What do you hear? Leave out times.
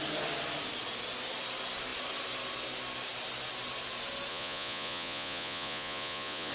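Parrot AR.Drone quadcopter hovering in place.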